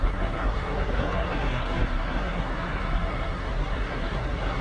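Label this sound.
wind noise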